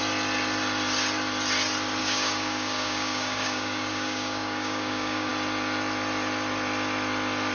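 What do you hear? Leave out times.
Pressure washer's engine running at a steady pitch under the hiss of the water spray.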